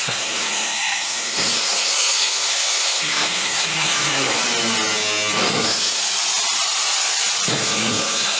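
Makita angle grinder with a thin cutting disc cutting through a sheet of steel. The motor starts just after the beginning and grows louder about one and a half seconds in as the disc bites into the metal. Its pitch sags and recovers as the disc is pushed along the cut.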